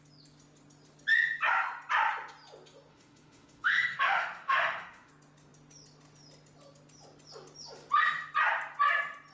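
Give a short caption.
A dog barking in three short bouts of about three barks each, over a steady low hum.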